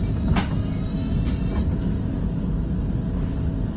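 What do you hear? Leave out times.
Cab noise of an NS DDZ double-deck intercity train running along the line: a steady low rumble.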